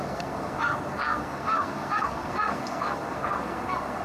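A crow cawing: a run of about eight harsh caws, roughly two a second, starting under a second in and fading toward the end.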